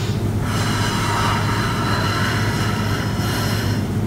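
A person breathing out through the mouth for a couple of seconds, starting about a second in, over a faint steady low room hum.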